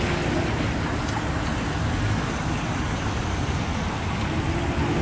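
Steady road traffic noise, an even rush of passing vehicles.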